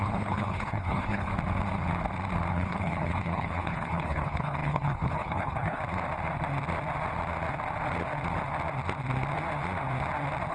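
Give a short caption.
Race boat's engine running hard at speed, its note wavering slightly, under a steady rush of spray and wind over an onboard camera at the stern.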